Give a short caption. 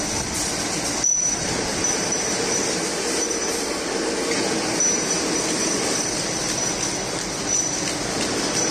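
Continuous loud din of chain-link fence factory machinery running, a steady mechanical clatter with a faint high whine that comes and goes.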